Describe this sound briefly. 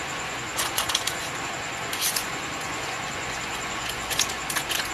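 Clear plastic packaging crinkling and rustling as hands handle bagged die-cut stencils and clear stamp sheets, in scattered small crackles and clicks.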